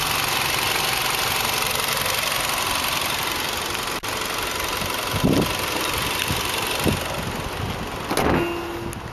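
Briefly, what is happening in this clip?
The 2010 Kia Forte Koup SX's 2.4-litre inline four-cylinder idling with the hood open, a steady running hiss.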